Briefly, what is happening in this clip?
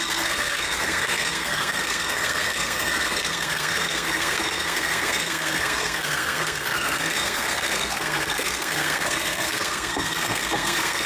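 Electric stick blender with a whisk attachment running steadily in a bowl of egg-and-sugar batter as milk is poured in, its motor pitch dipping briefly a few times.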